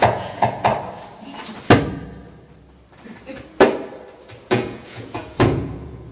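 Djembe played by hand in sparse, uneven strikes, about seven hits with pauses between, each ringing briefly; a few of them, about one and a half seconds in and near the end, are deep bass tones.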